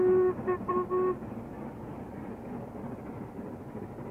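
Steam locomotive whistle: one long single-tone blast that ends about half a second in, followed at once by three short toots in quick succession. A faint steady background rumble remains after the toots.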